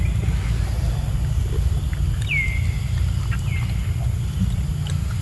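Three short high animal calls, each sliding down in pitch and then holding briefly, over a steady low rumble, with a few faint clicks.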